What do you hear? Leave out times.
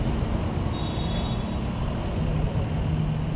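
Town street traffic.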